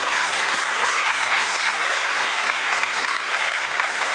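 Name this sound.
audience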